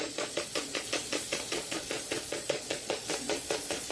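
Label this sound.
fork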